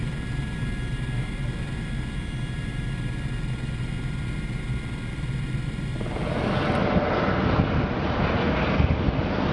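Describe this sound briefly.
Eurocopter EC120 Colibri helicopter heard from inside the cockpit in flight: a steady turbine whine with several fixed high tones.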